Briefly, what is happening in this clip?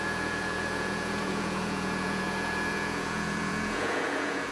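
A 1960 Hoover Convertible Model 31 upright vacuum cleaner running steadily on carpet.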